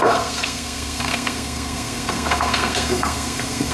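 Knuckles knocking on a room door; the last knocks of a quick series fall at the very start. Faint scattered clicks and taps follow.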